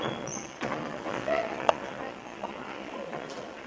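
Scattered footsteps and small knocks of people walking up onto a stage, over a low murmur in a large hall, with one sharp click just before two seconds in.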